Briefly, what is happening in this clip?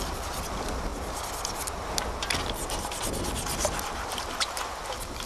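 A kitchen knife scraping and slicing the skin of boiled ox legs in a metal wok, a steady rough scraping with scattered sharp clicks.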